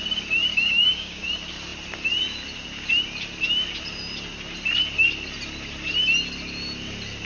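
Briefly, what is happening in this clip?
Outdoor wildlife chorus.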